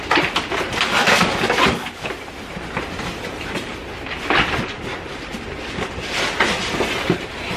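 Rummaging in a cardboard box: the flaps rustling and scraping, with irregular knocks and clatter as binders and folders are shifted and lifted out.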